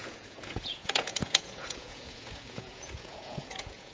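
A bicycle rattling over a rough dirt road: irregular sharp clicks and knocks, bunched together about a second in with a few scattered later, over faint background noise.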